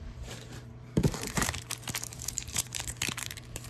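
A foil sticker-pack wrapper crinkling and crackling as it is handled and torn open by hand. It is quiet at first, then a dense run of sharp crackles starts about a second in.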